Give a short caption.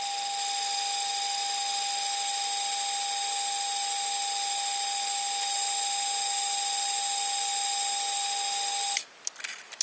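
Metal lathe running with a steady high whine while a small shaft is polished in the chuck.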